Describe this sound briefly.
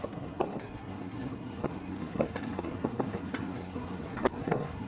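A moving vehicle's engine running steadily, with road and wind noise and scattered knocks and rattles as it travels over a winding road.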